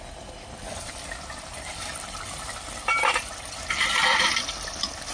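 An aluminium pot lid clinks briefly against the pot about two and a half seconds in as it is lifted off. A thick paneer-and-pea curry then bubbles in the open pot.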